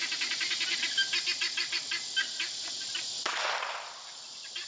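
A single gunshot about three and a half seconds in, followed by a short echoing tail, during target shooting. Before it, a rapid, regular chirping runs in the background.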